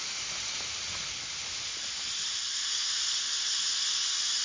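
Small saddle-tank steam locomotive standing with steam hissing out steadily, the hiss growing a little louder about one and a half seconds in.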